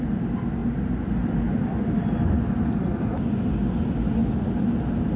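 Incheon Metro Line 1 train with Alstom IGBT-VVVF traction, heard from inside the car as it pulls slowly out of an underground station: a steady rumble of the running gear and motors, with no clear rise or fall.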